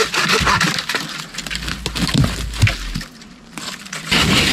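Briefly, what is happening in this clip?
Dry dead twigs and branches under a fir tree being broken off and cleared away: irregular snapping, cracking and rustling.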